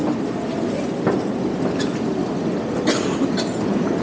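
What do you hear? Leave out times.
Busy underground railway station ambience heard from a moving escalator.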